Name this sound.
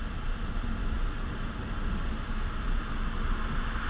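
motorcycle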